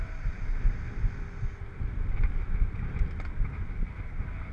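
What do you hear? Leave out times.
Wind buffeting an action camera's microphone while riding a mountain bike at speed on tarmac, with the steady hum and rumble of the tyres rolling.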